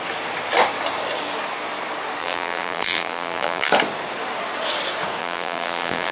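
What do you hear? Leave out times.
Sharp clicks and knocks of aluminium window-frame parts and hand tools being handled and fitted on a workbench.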